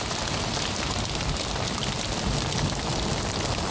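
Heavy rain falling steadily: an even hiss peppered with many small drop ticks.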